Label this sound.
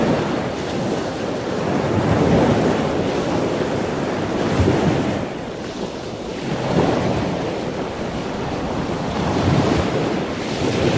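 ocean waves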